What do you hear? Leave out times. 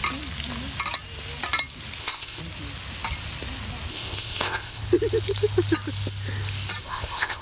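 Sliced onion sizzling in hot oil in a steel wok over a wood fire, with a metal spatula repeatedly scraping and clacking against the wok as it is stir-fried.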